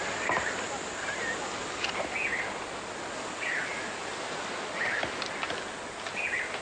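Steady outdoor ambience with short bird chirps every second or so, and a few sharp clicks, the loudest about half a second in.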